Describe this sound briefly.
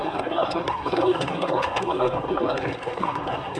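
Bricklaying work with a steel trowel: scattered sharp clinks as bricks are tapped and set in mortar, over men's voices talking.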